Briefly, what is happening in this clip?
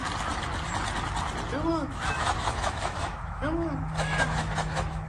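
A kitten meowing high up in a tree, faint.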